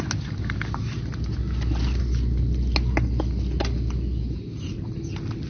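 Scattered light clicks and taps as a baby monkey handles and eats a piece of fruit on a woven mat, over a low rumble that drops away about two thirds of the way through.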